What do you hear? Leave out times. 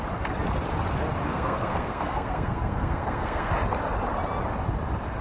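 Wind buffeting the microphone over the rush of sea water along a sailing yacht's hull, a steady noise with a deep rumble that swells with the gusts.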